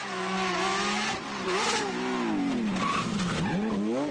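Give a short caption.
Rally car engines at full throttle, one car after another. The engine note climbs and drops back in steps at each gearshift.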